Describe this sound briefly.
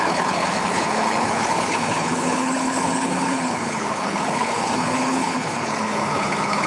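Detroit Diesel Series 50 four-cylinder diesel of a 1996 Nova RTS transit bus, heard from on board while driving.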